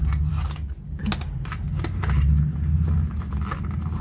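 Small cardboard cosmetics box being handled and opened by hand: an irregular run of light clicks, scrapes and crinkles of card and packaging, over a steady low hum.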